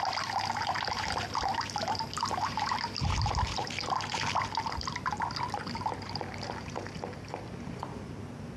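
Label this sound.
water tap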